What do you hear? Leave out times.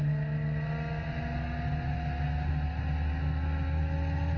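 Legend car's Yamaha 1200 cc four-cylinder motorcycle engine heard from inside the cockpit at racing speed, revs climbing steadily down the straight.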